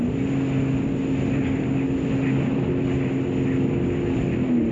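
Sea-Doo GTX personal watercraft engine running under way over choppy water. Its pitch steps up shortly after the start, holds, and drops back near the end, over a steady rush of wind and water.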